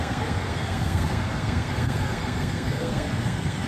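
Distant thunder, a steady low rumble rolling on without a break.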